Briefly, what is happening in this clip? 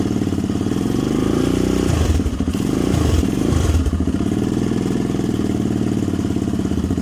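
Xmoto 250 pit bike's four-stroke single-cylinder engine running, the throttle blipped again and again so the revs rise and fall.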